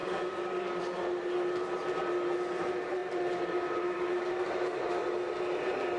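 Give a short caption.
Model train running on an exhibition layout: a steady motor hum over a constant rolling noise.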